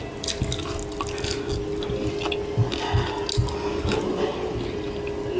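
Close eating sounds: fingers squishing and gathering rice on a ceramic plate, with soft chewing and a few light clicks, over a faint steady hum.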